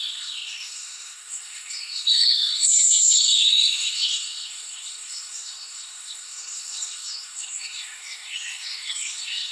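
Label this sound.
bird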